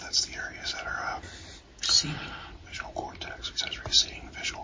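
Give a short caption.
People speaking in whispers and low voices, in short broken phrases, over a steady low hum.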